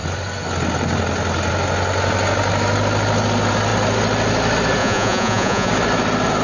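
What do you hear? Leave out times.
T-40 tractor diesel engine running under load as a stuck tractor is towed out of snow.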